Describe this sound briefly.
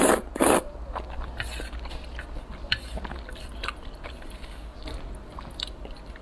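A person slurping noodles off chopsticks, with chewing between.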